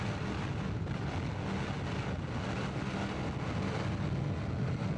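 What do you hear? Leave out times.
High-performance catamaran powerboat's engines running at speed, a steady drone over the rush of water and wind; the sound cuts out very briefly a few times.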